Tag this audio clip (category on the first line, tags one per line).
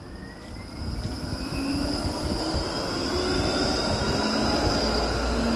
Sound effects > Vehicles
vehicle
tramway
tram
outside